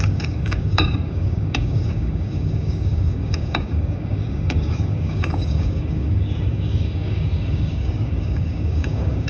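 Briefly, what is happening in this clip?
Thin wooden rolling pin rolling a disc of layered dough on a wooden board, with scattered light clicks and knocks of wood on wood over a steady low hum.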